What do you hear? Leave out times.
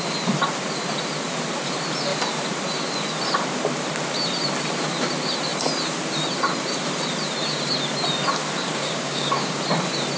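Rural outdoor ambience: chickens clucking now and then, with many small chirps high up and a faint, steady high whine over a constant hiss.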